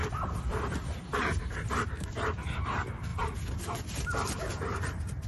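German Shepherd panting hard in quick breathy puffs while playing, with one louder burst about one and a half seconds in.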